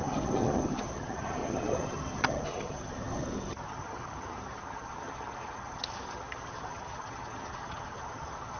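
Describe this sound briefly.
Steady, unbroken high-pitched buzz of an insect chorus, with a few faint sharp clicks.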